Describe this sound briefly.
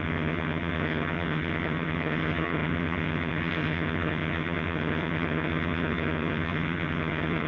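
A small engine running steadily at an even speed, with a fast regular beat and a constant low hum.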